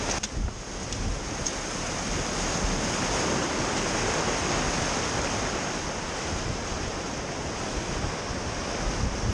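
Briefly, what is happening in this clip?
Whitewater rapids rushing and churning around an inflatable raft, a loud, steady wash of river noise with a few brief surges.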